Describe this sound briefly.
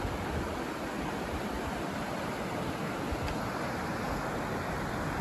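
Steady rush of a shallow mountain stream running over a rocky bed.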